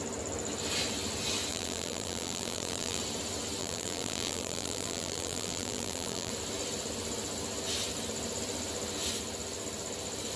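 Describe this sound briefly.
Sandblaster gun blasting abrasive inside a blast cabinet, stripping paint and rust off a steel belt cover: a steady hiss of air and grit.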